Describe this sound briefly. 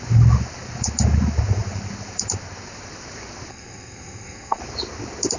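Computer mouse clicking through a meeting participant's microphone.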